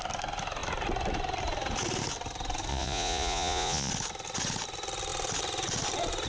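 Gel blasters firing on full auto: several short, rapid buzzing bursts of the electric gearbox cycling, the first about two seconds in and the rest close together after it.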